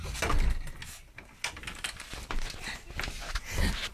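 Irregular knocks and thumps of a person moving about and sitting down on a plastic stool, the loudest thump about half a second in and another shortly before the end.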